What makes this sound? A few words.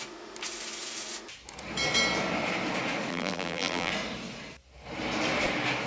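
sawmill carriage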